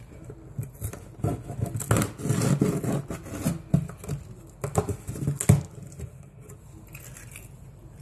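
A car key scraping and cutting through the packing tape on a cardboard shipping box, in a run of short scratchy strokes and taps, with a sharp knock about five and a half seconds in and fainter handling of the cardboard after it.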